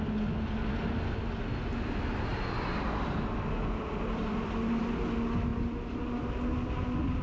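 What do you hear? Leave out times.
Bicycle rolling along an asphalt road: a steady pitched hum that rises and falls slightly with speed, over low wind rumble on the microphone.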